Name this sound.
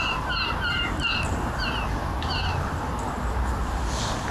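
bird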